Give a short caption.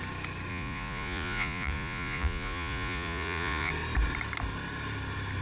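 ATV engine running on a woodland trail, its pitch rising and falling again and again as the throttle is worked.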